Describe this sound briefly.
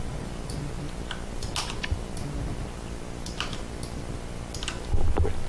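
Scattered clicks of a computer mouse and keyboard being worked at a desk.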